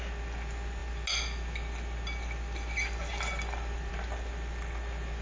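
A sharp clink about a second in, then a few faint taps and clinks, as diced carrots and chili pieces are pushed by hand off a ceramic plate into a stainless steel pan, over a steady low hum.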